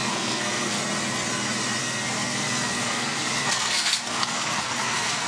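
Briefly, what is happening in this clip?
New Holland 8870 tractor's diesel engine running steadily under load while a rear-mounted rotary stump cutter grinds into a tree stump, splintering and crushing the wood, with a few sharp cracks.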